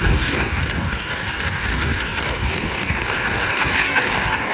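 Steam-hauled train running with a quick, even, rhythmic clatter.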